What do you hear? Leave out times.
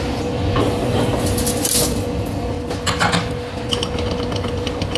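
Scattered metal clinks and taps as a steel flange and tools are handled and fitted at a lathe.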